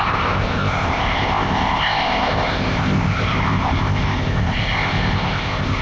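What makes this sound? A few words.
wind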